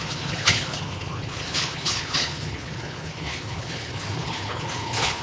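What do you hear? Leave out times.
Steady low rumble of bakery machinery.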